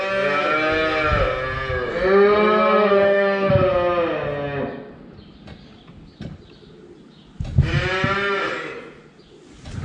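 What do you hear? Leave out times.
Holstein dairy cows mooing, one call after another.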